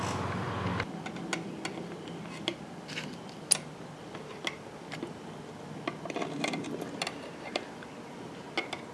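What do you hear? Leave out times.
Scattered light clicks, taps and small metal clinks of tools and parts being handled on the open cylinder head of a Kawasaki Ninja 500 engine, irregular and faint.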